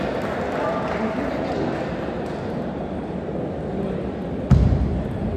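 Table tennis rally: the ball clicking off the paddles and the table over a steady background of voices echoing in a large hall. A single loud, low thump about four and a half seconds in.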